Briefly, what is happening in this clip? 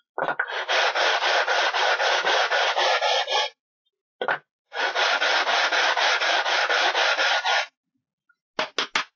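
A sanding block rubbed back and forth by hand along the edge of a wooden panel, in three spells of quick rhythmic strokes.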